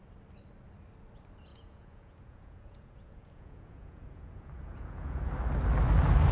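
A car approaching, its engine's low hum and road noise growing steadily louder through the second half until it is loud near the end.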